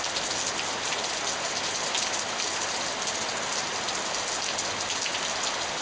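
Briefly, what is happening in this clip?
Heavy rain falling steadily in a thunderstorm, a dense even hiss with many individual drops striking close by.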